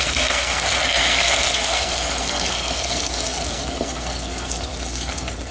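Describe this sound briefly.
Hot pan of browned chicken drumsticks sizzling as water is poured in from a glass measuring cup.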